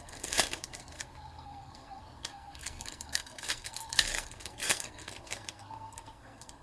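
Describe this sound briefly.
Shiny foil trading-card pack wrappers being torn open and crinkled by hand, with the cards slid out and squared into a stack: an uneven string of sharp rips, crinkles and snaps.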